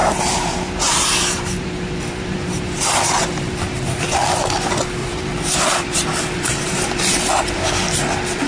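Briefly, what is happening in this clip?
Cardboard pieces being handled, pressed together and rubbed: irregular short scratchy rustles and scrapes.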